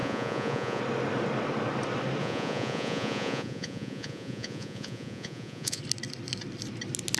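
Road and engine noise inside a moving car, which drops away about three and a half seconds in as the car slows. A regular ticking, about two to three ticks a second, then follows, typical of a turn-signal indicator, with a burst of sharper rattling clicks near the end before the road noise comes back up.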